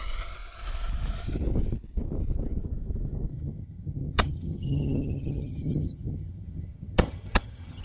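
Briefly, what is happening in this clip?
Whistling serpent salute shells firing.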